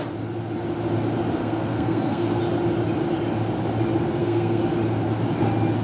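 Electric commuter train standing at the platform with its doors open, giving a steady low hum.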